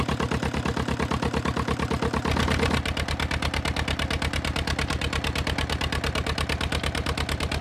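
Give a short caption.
Old 25 hp Peter stationary diesel engine running steadily, its firing beats coming as an even, rapid pulse.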